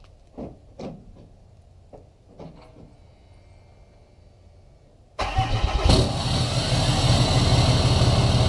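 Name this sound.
diesel engine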